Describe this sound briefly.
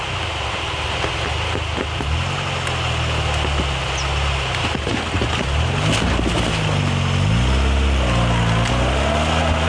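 Off-road vehicle engine running while driving, rising and falling in pitch as the throttle is worked, with a few sharp knocks from the vehicle going over rough ground.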